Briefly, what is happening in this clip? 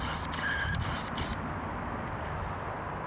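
Steady faint outdoor background noise.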